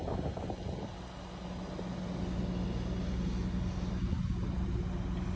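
A vehicle engine running steadily at a constant pitch. About half a second in it takes over from gusting wind on the microphone.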